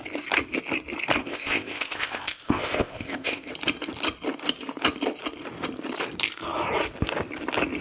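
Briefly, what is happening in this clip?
Close-miked eating sounds: chewing on braised red sea bream, with many short crunches and clicks throughout.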